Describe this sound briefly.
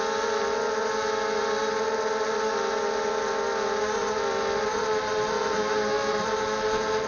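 ZMR250 quadcopter's brushless motors (RCTimer 2300kv, 5030 props) buzzing steadily in flight, heard from on board.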